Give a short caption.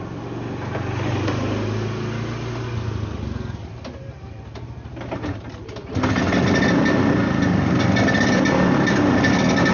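Vintage Vespa Super's two-stroke single-cylinder engine kick-started.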